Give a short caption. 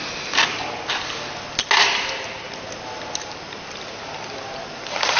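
A puppy nosing and mouthing at a sausage in its plastic casing.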